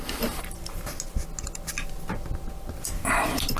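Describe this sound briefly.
Small scattered clicks and taps of a hand screwdriver working a tiny screw into a scale-model truck chassis part, with the parts being handled in the fingers.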